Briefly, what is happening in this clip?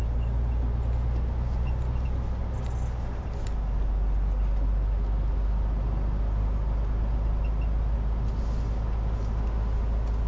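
MAN TGX semi truck's diesel engine and road noise while driving: a steady, loud low rumble.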